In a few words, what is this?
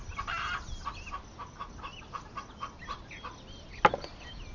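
stream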